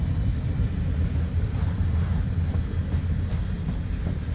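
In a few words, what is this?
freight train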